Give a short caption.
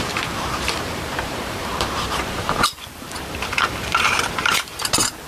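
Paper and card being handled on a tabletop: rustling, creasing and scraping of an accordion-pleated paper insert.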